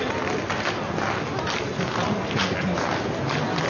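Low murmur of voices with scattered light clicks and taps.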